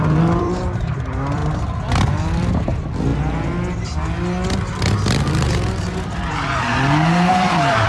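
Motorcycle engine revving, its pitch climbing and dropping again several times. Near the end, tyres skid with a harsh squeal for about two seconds.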